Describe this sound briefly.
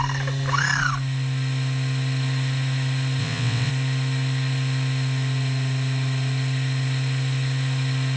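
Electric pusher motor and propeller of a Skywalker 1900mm FPV plane, heard from the onboard camera, droning steadily in flight.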